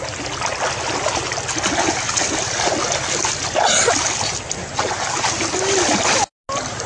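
River water splashing and sloshing around people wading waist-deep, with one louder splash about four seconds in.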